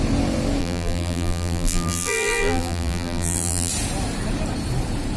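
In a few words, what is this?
bus horn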